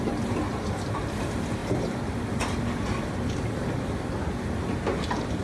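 Steady rushing kitchen background, like running water, with a few light clicks and knocks of a knife and utensils handled at a cutting board. The sharpest knock comes near the end.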